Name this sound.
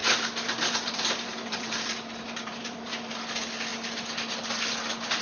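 kitchen handling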